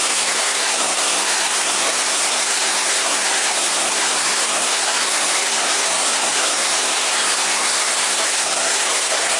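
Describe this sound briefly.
Waterfall pouring down a tall rock face and splashing onto rocks: a steady, even rush of falling water, mostly high-pitched.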